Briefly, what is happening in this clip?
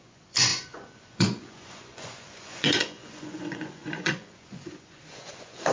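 Steel hand tools clinking and knocking against the mini mill's steel spindle nut as locking pliers are set on it.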